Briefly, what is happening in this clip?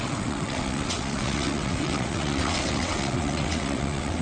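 Steady low rumble of wind buffeting the microphone, mixed with water washing, with a few faint splashy ticks.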